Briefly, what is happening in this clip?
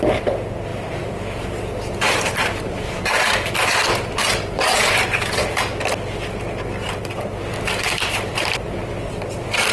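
Crisp kitchen handling sounds in irregular bursts: a spoon scooping and scraping cream from a bowl and spreading it over thin, crisp baked Napoleon cake layers, which crackle as they are lifted and stacked.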